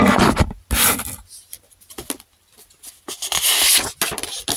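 A stack of paper cards being handled and thumbed through: a loud bump just after the start, then a papery rustle as the cards are riffled about three and a half seconds in, with scattered small clicks of cards between.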